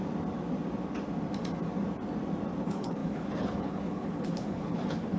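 Computer pointer-button clicks, several of them quick double-clicks, over a steady low hum.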